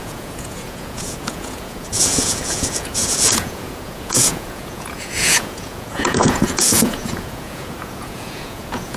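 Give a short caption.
Close handling noise: irregular rubbing scrapes and sharp clicks.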